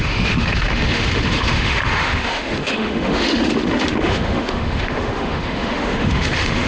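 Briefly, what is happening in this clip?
Mountain bike descending a rough dirt singletrack at speed: knobby tyres rolling over dirt and rocks, with frequent rattles and knocks from the bike, and wind buffeting the microphone.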